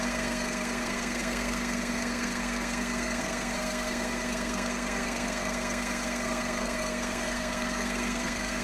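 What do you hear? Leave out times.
A steady, unchanging machine-like drone: a buzzing hum with several fixed tones over a noisy hiss.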